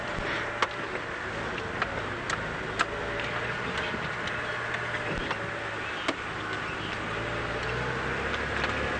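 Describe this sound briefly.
Open safari game-drive vehicle driving slowly over a bumpy dirt track: a steady low engine hum with scattered short knocks and rattles from the vehicle.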